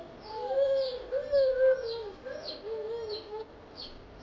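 A chick peeping repeatedly: short, high, falling peeps about twice a second. Under them, louder, lower drawn-out vocal sounds run for the first three seconds or so, then stop.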